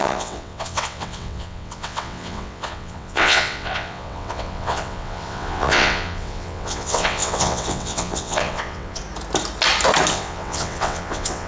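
Clicks, clinks and rattling of a Stihl chainsaw being stripped by hand: the side cover, guide bar and saw chain coming off, with chain links jingling and loose nuts and a steel multi-tool knocking on the wooden bench. Four sharper metallic clinks ring briefly.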